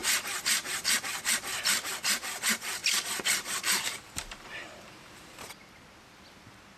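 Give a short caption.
Hand saw cutting through a dead tree branch in rapid back-and-forth strokes.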